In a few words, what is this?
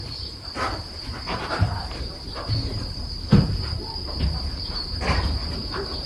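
footsteps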